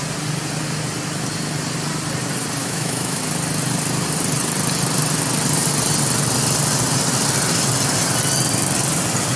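Steady outdoor background noise: a low hum with a hiss over it, growing a little louder about halfway through, with no distinct event standing out.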